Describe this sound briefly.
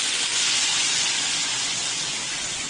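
Yogurt-marinated chicken sizzling as it goes into hot oil and browned onions in a kadhai.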